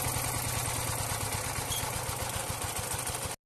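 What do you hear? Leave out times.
A two-wheel power tiller's single-cylinder diesel engine running with a fast, even chugging. It is under load, working to pull a straw-laden trolley that is stuck in mud.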